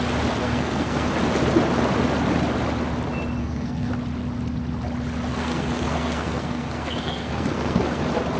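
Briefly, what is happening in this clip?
A boat's motor running at a steady low hum, with water rushing and splashing along the hull.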